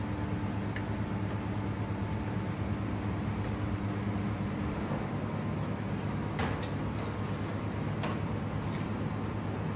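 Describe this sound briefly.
Steady low hum of a working kitchen.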